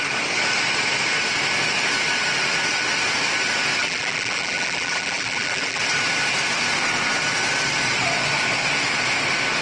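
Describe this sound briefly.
Single-phase planetary diamond floor grinder running steadily on concrete, grinding off an old painted surface, with its dust extractor running alongside. A steady high whine runs through the dense grinding noise.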